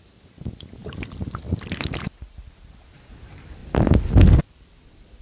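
Seawater sloshing and gurgling against a phone's microphone as it is held under and at the surface, muffled. One loud rush of water lasts under a second, about two-thirds of the way through.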